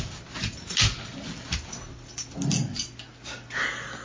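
Basset hounds moving about on a bed: a few soft thumps and knocks, the sharpest about a second in, and a short low dog whine near the end.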